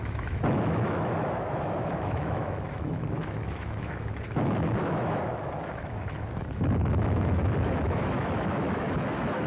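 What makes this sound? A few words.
explosion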